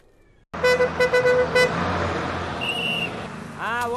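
Bus horn tooting four short times in quick succession, then the bus engine running with road noise.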